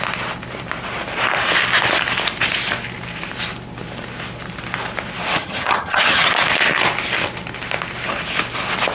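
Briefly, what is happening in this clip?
Paper banknotes (US $20 bills) being handled and flipped through: crisp crinkling and rustling of the bill paper, with several louder flurries as the bills are moved.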